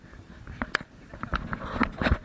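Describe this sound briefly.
Footsteps crunching on gravel.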